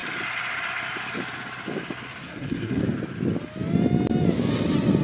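Small quadcopter's electric motors and propellers spinning up, a whine rising in pitch about three seconds in. Underneath, a louder low rumble of wind on the microphone.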